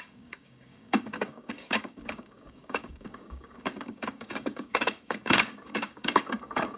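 Quick, irregular light clicks and taps starting about a second in: small makeup tools and containers handled close to the microphone while eyeliner is applied.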